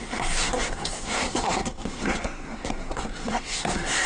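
Cardboard box being slid out of its snug cardboard sleeve: a soft, steady rustling scrape with a few small knocks, the sharpest near the end.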